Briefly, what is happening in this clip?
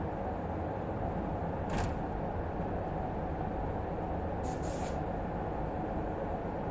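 Paint-booth ventilation running steadily and loudly. A paint spray gun gives a few short hisses of compressed air.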